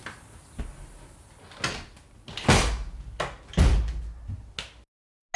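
Wooden door banging shut, then a few more thumps against it, the second knock the loudest. Near the end the sound cuts out briefly, and then two steady held tones begin.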